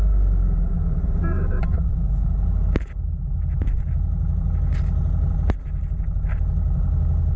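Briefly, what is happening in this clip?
Quad (ATV) engine running while plowing snow.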